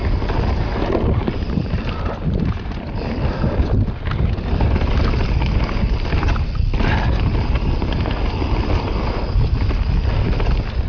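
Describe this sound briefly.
Mountain bike tyres rolling fast down a dirt and rock trail. The bike rattles and knocks on every bump, with wind on the microphone.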